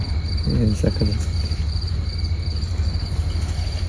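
Crickets chirping steadily, about three short chirps a second, over a low steady hum, with a brief voice in the first second.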